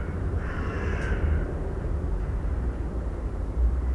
Seraing, Belgique - The coke plant
In the very old power plant of the Seraing coke plant, recorder left alone at the window, with crows discussing and far noises of the Shanks factory (located west). This power plant is collapsed and abandoned since a very long time. Crows like this kind of quiet place.